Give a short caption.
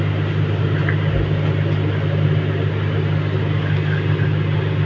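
A steady low hum in the room, with faint soft rustling of cloth being rolled up by hand and a couple of light ticks.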